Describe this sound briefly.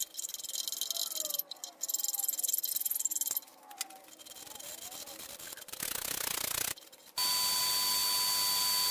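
Workshop tool sounds in sequence. First comes intermittent scraping of a hand tool on a hardwood edge.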